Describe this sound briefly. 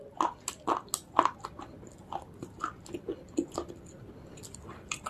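Close-miked crunching and chewing of baked clay pieces in a person's mouth: many irregular sharp crunches and crackles.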